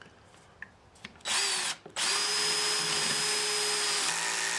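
DeWalt 20V cordless drill driving a half-inch lag bolt through a 19 mm socket into a 4x6 with no pilot hole. A short burst, a brief pause, then a steady motor whine under load for about three seconds that cuts off sharply, the bolt stalling partway in.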